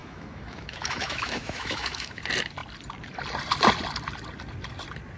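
Conger eel splashing at the water's surface against a harbour wall as it is hauled up on the line: a few short splashes, the loudest about three and a half seconds in, over faint water noise.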